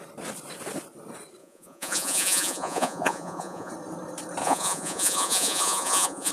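Teeth being brushed with a toothbrush: a wet, scratchy scrubbing that starts suddenly about two seconds in, after a quieter start.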